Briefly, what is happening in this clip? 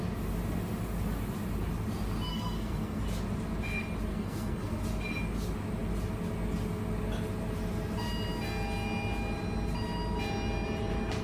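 Inside the cabin of a Scania K230UB Euro 4 city bus: the rear-mounted diesel engine and road noise make a steady low rumble as the bus drives.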